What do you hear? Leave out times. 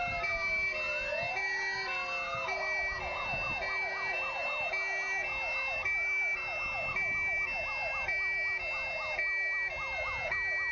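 Several fire engines' sirens sounding at once.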